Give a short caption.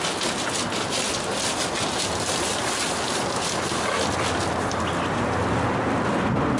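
Foil bubble insulation rustling and crinkling as it is handled and pressed up against the van roof, with scattered sharp clicks and crackles.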